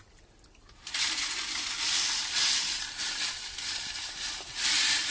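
Sand and gravel being tipped out of a galvanized metal bucket into a shallow stream bed with water in it. It makes a continuous pouring hiss that starts about a second in and lasts nearly five seconds, louder in the middle and again near the end.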